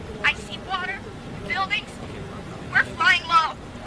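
A few short, high-pitched spoken phrases over a steady low rumble.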